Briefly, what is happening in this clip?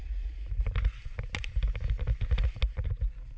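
Snowboard sliding and scraping over hard-packed snow, with steady wind rumble on the action camera's microphone.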